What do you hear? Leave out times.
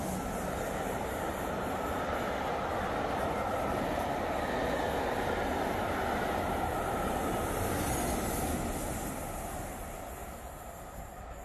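Steam-hauled passenger train led by LMS Jubilee class 4-6-0 No. 45596 'Bahamas' running through a station at speed.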